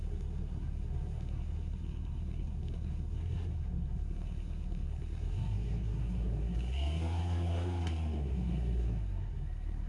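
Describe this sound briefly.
A vehicle engine running with a steady low drone, its pitch briefly bending up and down several times.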